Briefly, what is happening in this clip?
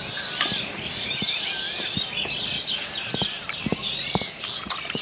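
Small birds chirping and calling.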